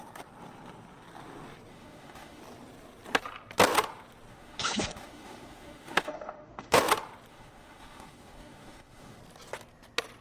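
Skateboard wheels rolling on asphalt, broken by several sharp clacks of the board popping and slapping down on the ground during flatground nollie varial kickflip attempts. The loudest clacks come about three and a half and six and a half seconds in, with fainter ones near the end.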